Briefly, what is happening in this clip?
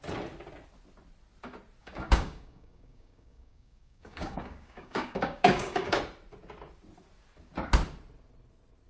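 Someone rummaging in a refrigerator: an irregular string of knocks, clatters and thunks as items and shelves are handled, with a few heavier thumps and some brighter clinks.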